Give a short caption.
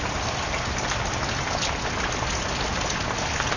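Heavy rain falling steadily: an even, unbroken hiss with scattered sharper hits of individual drops.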